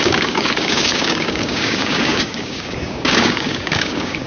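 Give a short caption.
Mountain bike riding down a wet, rooty and rocky trail: steady tyre and trail noise with frequent knocks and rattles as the bike hits roots and rocks, and wind on the microphone.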